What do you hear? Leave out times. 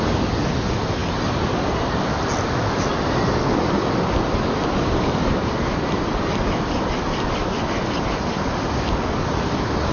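Sea surf breaking and washing over a rocky shore.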